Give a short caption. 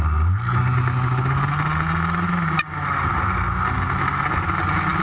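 Two-stroke petrol engine of an HPI Baja 5B 1/5-scale RC buggy running under way, its revs rising and falling over and over as the throttle is worked.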